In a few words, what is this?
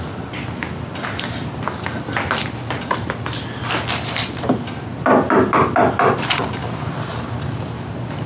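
knocks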